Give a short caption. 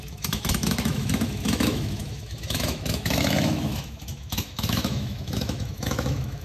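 V-twin chopper motorcycle engine running steadily.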